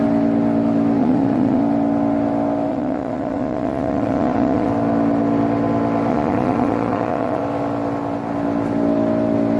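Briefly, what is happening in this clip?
Drum wood chipper running steadily while wood is fed into it on its conveyor.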